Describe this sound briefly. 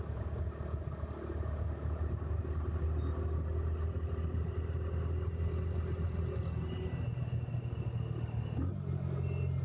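Yamaha FZ25's 249 cc single-cylinder engine and exhaust under way, heard from the rider's seat.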